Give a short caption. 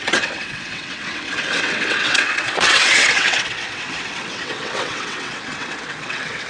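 Battery-powered Trackmaster Thomas and Gordon toy engines running on plastic track: a steady whirring rattle of small motors and wheels.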